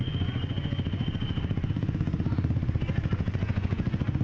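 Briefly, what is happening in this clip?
Motorcycle engine idling close by with a steady, rapid throb.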